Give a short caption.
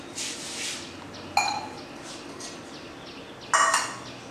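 Dishes clinking.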